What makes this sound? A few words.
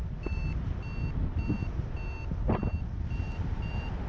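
variometer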